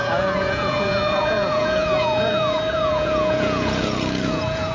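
Emergency vehicle siren sounding in quick falling sweeps, about two a second, over a steady held tone. A rushing noise swells briefly around four seconds in.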